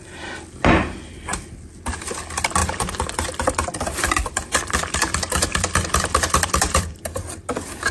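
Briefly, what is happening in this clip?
Wire balloon whisk beating crêpe batter in a stainless steel saucepan: rapid rattling clicks of the wires against the metal, broken by a few short pauses.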